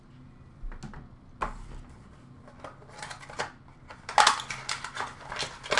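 Hands handling trading-card boxes and clear plastic card cases: scattered clicks and taps about half a second in, then busier clicking and rustling from about three and a half seconds in.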